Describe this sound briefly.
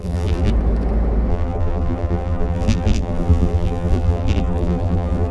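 Diesel locomotive idling with a steady low rumble, with a few light clicks scattered through it.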